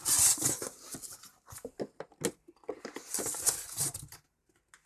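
Rustling and light knocks of a cardboard action-figure box with a plastic window being handled and set down, in irregular bursts.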